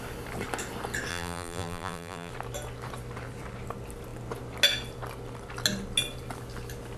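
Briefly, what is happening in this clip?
Metal forks clinking and scraping on ceramic dinner plates in irregular, sharp clicks as food is cut and scooped, over a steady low hum.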